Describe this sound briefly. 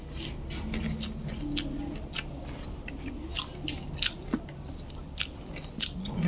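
A person chewing a mouthful of rice and vegetables close to the microphone, with many short mouth clicks and smacks.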